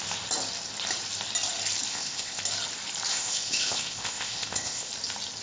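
Potato pieces and cumin seeds sizzling as they fry in oil in a kadhai, with a steel spatula scraping and turning them in the pan about once a second.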